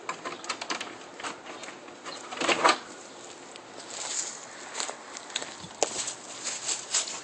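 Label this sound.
dog claws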